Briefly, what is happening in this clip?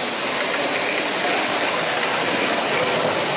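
Coal-fired Gauge 1 live-steam model locomotive hissing steadily with steam.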